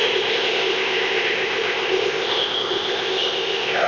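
Electric go-karts running on a concrete track: a steady motor whine with a higher whine that swells and fades about two to three seconds in, over tyre noise.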